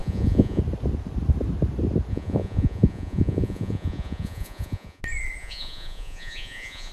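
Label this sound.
wind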